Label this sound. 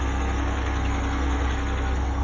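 truck engine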